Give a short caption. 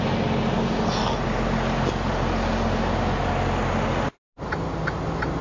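Semi-truck's diesel engine running steadily with a low hum.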